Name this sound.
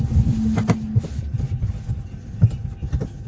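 kitchen cleaning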